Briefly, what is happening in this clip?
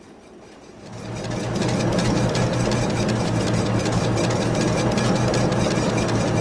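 Vintage Samofa experimental diesel engine, rated 100 hp at 428 rpm, running steadily with a fast even beat.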